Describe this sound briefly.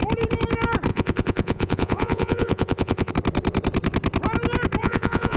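Paintball marker firing a long, unbroken stream of rapid, evenly spaced shots, laying down suppressing fire across the field.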